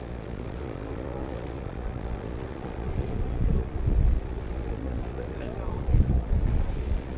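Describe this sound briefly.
Wind buffeting the microphone over a steady wash of choppy water.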